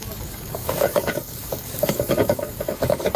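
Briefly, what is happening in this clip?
Stir-frying in a wok: a metal ladle scrapes and clatters against the pan in three quick bursts, over a steady sizzle of frying food.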